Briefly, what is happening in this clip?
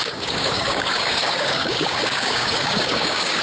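Water splashing and gurgling against the bow of a kayak that is being paddled, an irregular steady wash with small splashes.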